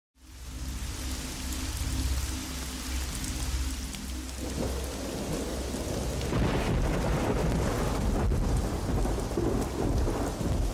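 A thunderstorm: after a second of silence, steady heavy rain sets in with low rumbling thunder, and a louder roll of thunder breaks about six and a half seconds in.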